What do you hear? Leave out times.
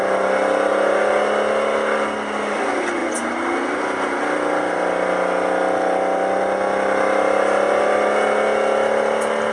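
Detroit Diesel 12V71 two-stroke V12 diesel in a truck pulling on the road, heard from inside the cab.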